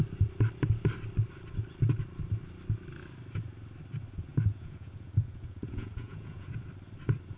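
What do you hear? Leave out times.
Youth ATV's small engine running steadily under way on a rough dirt trail, mixed with frequent thumps and rattles from the quad jolting over bumps.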